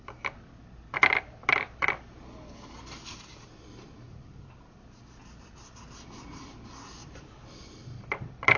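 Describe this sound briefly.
Clusters of small clicks, taps and scrapes as the wooden model turntable deck is handled and turned by hand on a workbench.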